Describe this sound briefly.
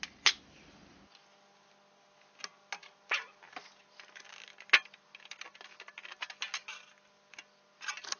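Small metal lighter parts and hand tools clicking and tapping against a steel tray: a few sharp clicks.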